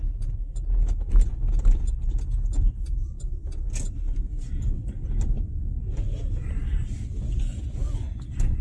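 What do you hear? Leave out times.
Vehicle driving, heard from inside the cabin.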